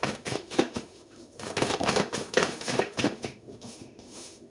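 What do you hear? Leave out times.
A deck of tarot cards being shuffled by hand: rapid papery flicks and clicks as the cards slide through the fingers, in four bursts with short pauses between them.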